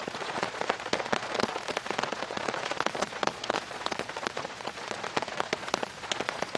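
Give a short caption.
Steady rain falling on a tarp shelter and the forest floor, with many separate drop hits.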